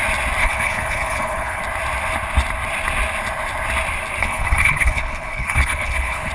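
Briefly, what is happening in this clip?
Mountain bike ridden fast along a dirt singletrack: a steady rushing of wind and rolling tyres, broken by a few sharp knocks as the bike hits bumps in the trail.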